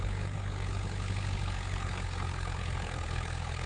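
Swaraj 855 FE tractor's three-cylinder diesel engine running steadily while pulling a mouldboard plough through the soil.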